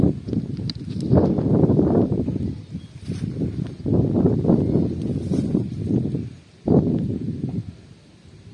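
A freshly caught fish thrashing against a nylon cast net and the grass while being picked out by hand: spells of rapid thumping and rustling, four in all, stopping near the end.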